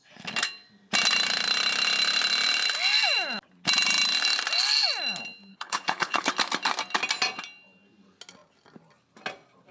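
Pneumatic impact wrench running in two bursts of about two seconds each, each winding down with a falling whine as the trigger is released, then a quicker run of rapid rattling hammer blows, spinning nuts off the bolts at the axle end. A few scattered metal knocks follow.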